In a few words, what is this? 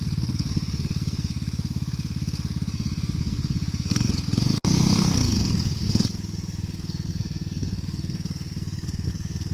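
motorcycle engine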